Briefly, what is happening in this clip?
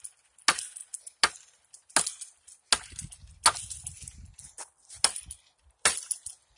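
Axe chopping into a small tree trunk.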